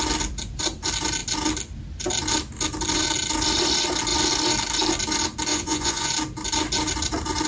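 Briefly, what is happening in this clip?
A small ball rolling and rattling across the wooden board of a BRIO labyrinth game, with many sharp clicks as it knocks against the wooden rails while the board is tilted. A faint steady hum sits underneath.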